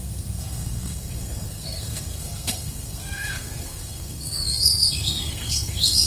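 Wild birds chirping and calling: a few scattered short calls at first, then a busy run of high chirps and trills from about four seconds in, over a steady low background noise.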